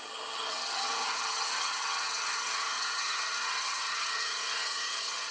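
Titanium-nitride-coated mushroom cutter on a Robert Sorby Turnmaster hollowing the inside of a small wooden bowl on a spinning wood lathe: a steady scraping cut over the lathe's faint low hum. It dies down just before the end and cuts off abruptly.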